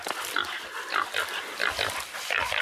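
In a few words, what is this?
pig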